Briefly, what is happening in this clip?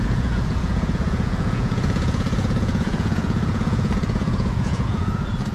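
A motorbike engine running steadily close by, its small engine pulsing evenly, over street noise.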